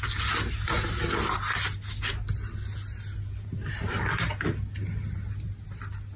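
A sheet of paper being slid and squared on a cutting mat by hand, rustling in short bursts through the first two seconds, with another brief burst of handling about four seconds in as a pencil is picked up.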